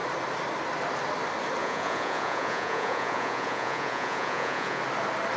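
Steady running noise of parked coach buses idling, engines and air-conditioning going, with no rise or fall.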